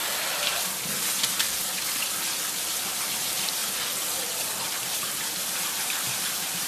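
Kitchen faucet spraying cold water steadily over noodles in a plastic colander, splashing into a stainless steel sink.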